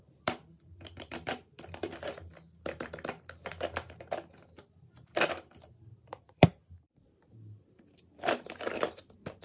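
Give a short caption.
Hands handling hard plastic Hello Kitty handbag-shaped toy cases: irregular taps and clicks on the plastic, with bursts of crinkling from the plastic film and card packaging. A faint steady high whine sits underneath.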